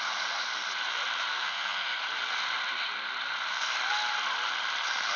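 Shortwave radio receiver tuned in the 49-metre band, giving a steady static hiss between transmissions, with a brief faint whistle about four seconds in.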